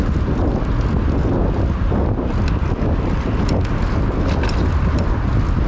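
Wind buffeting the camera microphone as a mountain bike rolls along a paved street, a steady low rumble with tyre noise underneath. A few short, faint high ticks come through in the middle.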